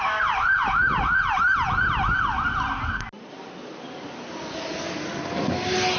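Emergency vehicle siren sounding a fast yelp, sweeping up and down about three times a second, which cuts off abruptly about three seconds in. After it comes quieter, steady street traffic noise.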